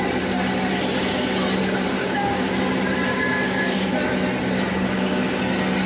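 Cat 988H wheel loader's diesel engine running steadily as the machine drives, heard from inside the cab as a steady low drone. A high hiss over it stops abruptly about three and a half seconds in.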